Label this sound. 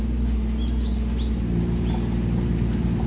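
motor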